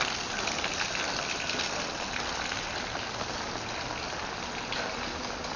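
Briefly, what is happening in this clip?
Heavy rain falling steadily, a dense hiss of countless drop hits at an even level.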